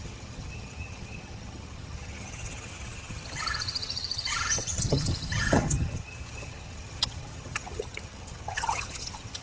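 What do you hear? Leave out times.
Paddling a sit-in kayak: the paddle blades splash and drip in the water, with scattered light clicks.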